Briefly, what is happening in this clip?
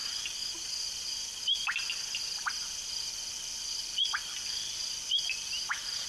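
Night bush chorus: insects trilling steadily at a high pitch.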